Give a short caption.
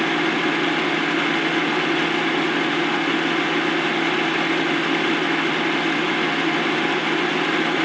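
Steady whirring hum of a stepper-motor driver's cooling fan, with a small two-phase stepper-motor lead-screw linear actuator being stepped slowly at low velocity.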